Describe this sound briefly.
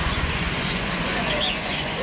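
Street ambience at a roadside bird stall: people talking in the background over steady traffic noise, with small caged birds chirping now and then.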